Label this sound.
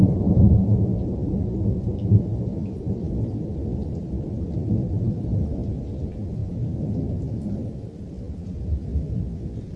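rumble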